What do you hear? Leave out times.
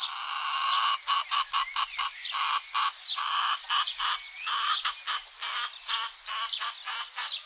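Domestic chickens clucking in quick strings of short calls, with a rooster crowing.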